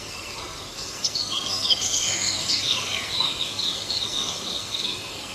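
Steady high drone of forest insects. From about half a second in until near the end, a burst of rapid high chirping and squeaking calls, many short notes overlapping.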